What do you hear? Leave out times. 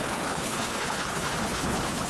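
Thunderstorm: rain falling steadily, with thunder rumbling low and rolling in several swells that rise and fade.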